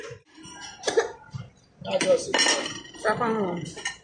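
Cutlery clinking and scraping against a ceramic dinner plate, with a few sharp clinks, among voices talking.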